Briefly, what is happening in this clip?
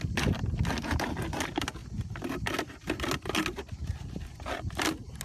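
Utility knife sawing around a thin 5-litre plastic water bottle: the plastic crackles and crinkles in a dense run of irregular clicks as the blade cuts through it and the bottle is turned.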